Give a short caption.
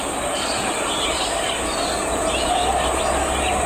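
Small birds chirping and twittering in many quick, high notes over faint, steady outdoor background noise.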